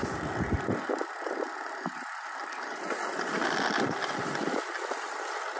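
Wind buffeting the microphone and bicycle tyres rolling over rough asphalt, with scattered small clicks and rattles. A heavy wind rumble dies away after about a second and a half.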